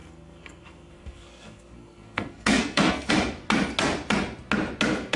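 White rubber mallet lightly tapping a glued dovetail joint of a wooden drawer box together, seating the joint. About ten even blows, roughly three a second, start about two and a half seconds in.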